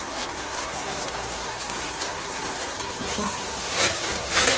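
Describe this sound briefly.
Small plastic clicks and taps as a hose fitting is twisted and snapped into the plastic base of a camping gas lantern, over a steady background hiss.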